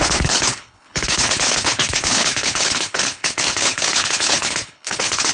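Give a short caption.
A row of small ground fireworks going off.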